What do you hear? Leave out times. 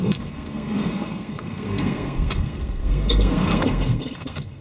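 Low engine rumble of a motor vehicle, swelling and fading a few times, with scattered light clicks.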